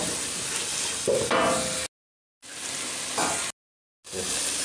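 Onion, ginger-garlic and tomato masala sizzling in oil in a nonstick pan while a wooden spatula stirs it, with a few louder scraping strokes, the strongest about one and a half seconds in. The sound cuts out completely twice for about half a second.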